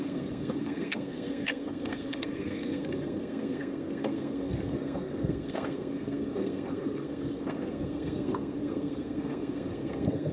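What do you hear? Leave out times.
Electric bow-mounted trolling motor (Minn Kota Terrova) humming steadily, holding the boat in place.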